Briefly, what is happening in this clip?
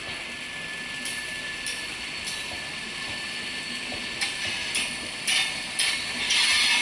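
MEMU local train's coaches rolling past on the rails, a steady rumble with a thin high wheel squeal held throughout.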